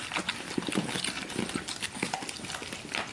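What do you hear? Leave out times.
Puppies and their mother dog lapping and licking up wet puppy gruel from a bowl and mat, a steady run of irregular wet clicks and smacks.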